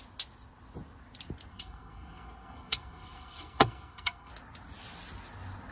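Sharp, irregular metallic clinks of a steel socket and extension knocking against bolts and engine metal while the EGR cooler's mounting bolts are fitted. The loudest clink comes a little before three and a half seconds in.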